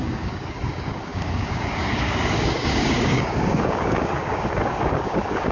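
Everyday road traffic passing, tyres and engines, with wind buffeting the microphone.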